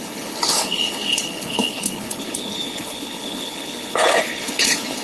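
Kitchen dishes clinking as a cover is set over the bowl of batter: scattered light clinks and knocks with a thin ringing, and one loud clatter a little under four and a half seconds in.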